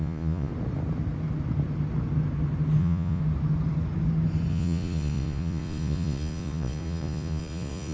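Steady low hum of a heavy vehicle's engine, with a cluster of high, steady whining tones joining about halfway through.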